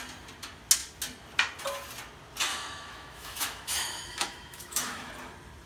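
Metal clicks, snaps and rattles as the rear wire grill of a 1960s Torcan box fan is worked free of its retaining tabs and pulled off the sheet-metal housing. There is a longer scrape about two and a half seconds in and a brief metallic ringing around four seconds.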